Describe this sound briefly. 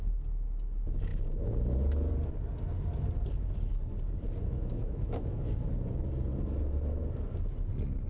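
Honda N-ONE RS's turbocharged 660 cc three-cylinder engine and road noise, heard from inside the cabin while driving, the engine note rising and falling with the throttle.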